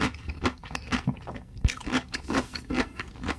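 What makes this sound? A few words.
chewing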